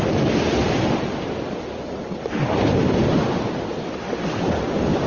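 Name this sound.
wind and waves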